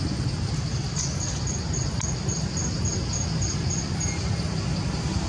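Outdoor background: a steady low rumble, with a thin high chirping repeated about four times a second for some three seconds and a single sharp click near the middle.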